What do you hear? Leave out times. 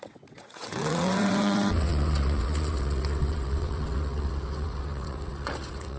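Walk-behind gasoline lawn mower being pull-started.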